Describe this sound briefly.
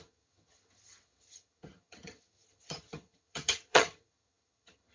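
Plastic clicks and clunks of a Miele Triflex HX1 Pro cordless stick vacuum being put back together, its handheld unit, wand and floor head knocked and snapped into place.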